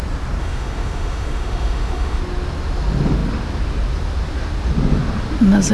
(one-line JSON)
{"title": "river ship Haimatland, islands tail, Mitte, Berlin, Germany - land, water", "date": "2015-09-02 14:01:00", "description": "spoken words, wind, streets and river traffic, swifts close to the water surface\nSonopoetic paths Berlin", "latitude": "52.51", "longitude": "13.41", "altitude": "32", "timezone": "Europe/Berlin"}